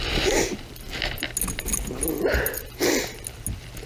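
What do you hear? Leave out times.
Fishing tackle being handled as a hooked fish is reeled in and lifted into a boat: scattered metallic clicks and jingles.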